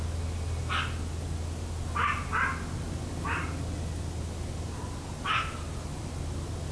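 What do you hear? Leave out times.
Dogs barking in short outbursts, off and on: single barks and quick runs of three or four barks. A steady low hum runs underneath.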